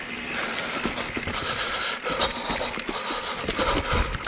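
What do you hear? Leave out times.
Cube Stereo 170 full-suspension enduro mountain bike running down a rocky forest trail.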